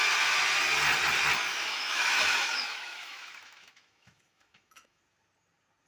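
Electric drill boring into a masonry wall, running at full speed for about three seconds, then the motor spinning down after the trigger is released. A few light clicks follow.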